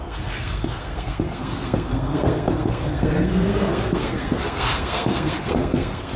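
Whiteboard marker writing on a whiteboard: a run of short squeaks and taps as the tip strokes out letters and underlines a word.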